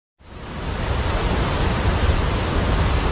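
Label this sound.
noise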